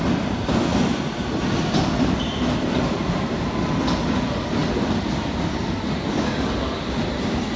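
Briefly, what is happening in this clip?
London Underground S7 stock train rumbling along the platform.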